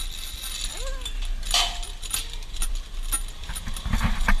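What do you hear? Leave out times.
Footsteps and knocks on a steel mesh platform, with metal clinks from harness carabiners.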